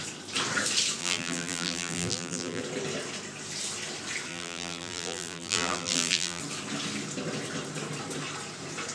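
Tap running into a sink while water is splashed onto the face, with louder splashing about half a second in and again about five and a half seconds in. The water sound stops abruptly near the end.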